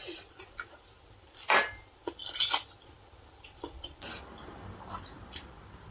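Close-up eating sounds: noodles slurped and chewed, with one sharp knock about one and a half seconds in, the loudest sound, and soft chewing toward the end.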